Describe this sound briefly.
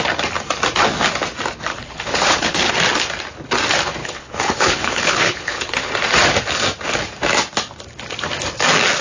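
Packaging crinkling and rustling as it is handled and unwrapped by hand, in uneven crackly bursts with several sharper crackles.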